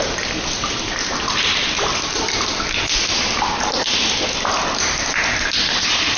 Rumelange, Luxembourg - Hutberg mine fountains
A walk inside the fountains of the Hutberg underground abandoned mine.